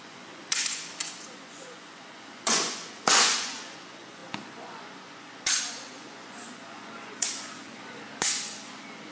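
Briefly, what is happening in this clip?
Sharp cracks of practice weapons striking each other and a shield in a staged sword fight: about fifteen hits at an irregular pace, some in quick pairs.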